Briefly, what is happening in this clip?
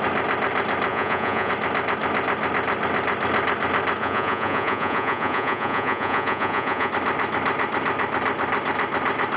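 Detroit Diesel Series 60 inline-six in a semi truck idling steadily just after a cold start, a fast, even diesel pulse from the exhaust stack.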